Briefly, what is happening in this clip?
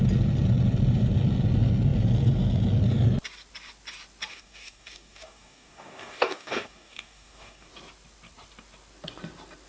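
Gas blowtorch flame hissing steadily as it heats small steel filing discs to harden them.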